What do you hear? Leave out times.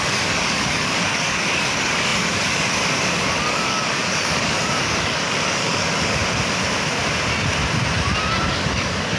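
Ocean surf breaking and washing up a beach in steady wind.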